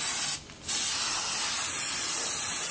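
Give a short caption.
Aerosol can of brake cleaner spraying in long hissing bursts onto a rear brake hub and backing plate, broken by about six short pauses.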